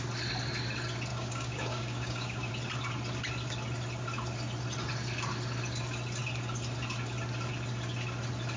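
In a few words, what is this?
hum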